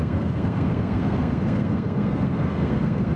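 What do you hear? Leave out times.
Boeing 737-800's CFM56 turbofan engines heard from inside the passenger cabin during takeoff.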